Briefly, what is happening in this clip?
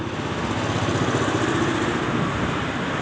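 Wind buffeting the camcorder microphone ahead of a thunderstorm.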